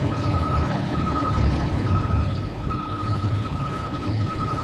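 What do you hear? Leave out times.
Heavy diesel machinery running while a hydraulic grapple claw packs trash down into the trailer. A high backup-alarm beep repeats evenly over the engine rumble.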